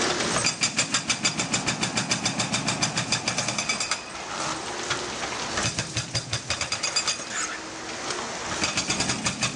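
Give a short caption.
Hydraulic breaker on a Cat 314D LCR excavator hammering the bridge deck pavement in rapid, even blows.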